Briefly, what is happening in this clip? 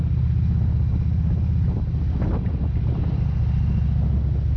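Harley-Davidson touring motorcycle's V-twin engine running as the bike rides at town speed, with a steady low note.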